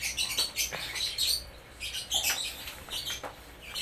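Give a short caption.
Small birds chirping over and over in short, high calls.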